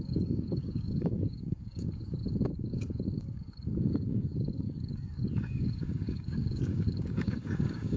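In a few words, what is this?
wind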